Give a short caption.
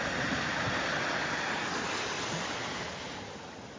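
Small surf of 1 to 2 foot waves breaking and washing up the beach.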